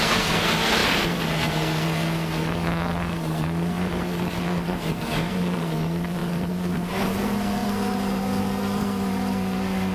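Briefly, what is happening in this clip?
DJI Phantom 2 quadcopter's motors and propellers buzzing steadily in flight, heard from the camera mounted on it, with wind buffeting the microphone.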